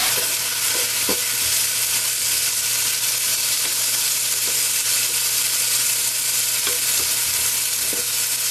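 Boneless chicken pieces with green onion and chili sizzling in oil in a nonstick pan, stirred and turned with a wooden spatula that clicks and scrapes against the pan now and then. The chicken's water has cooked off and it is frying in the fat left in the pan on medium heat.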